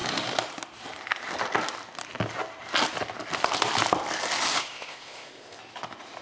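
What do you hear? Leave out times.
Plastic shrink wrap being cut and peeled off a sealed cardboard box of trading cards, crinkling and crackling with small clicks.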